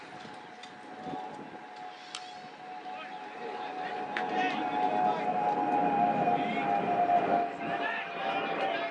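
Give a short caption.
Open-air ambience of voices and scattered sharp clicks.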